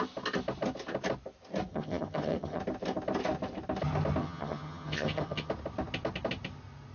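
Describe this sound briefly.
Close handling noise of 14-gauge two-core wire being worked into the screw terminals of a solar charge controller.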